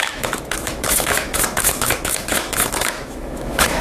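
A tarot deck being shuffled by hand: a quick, uneven run of card flicks and slaps that stops about three seconds in.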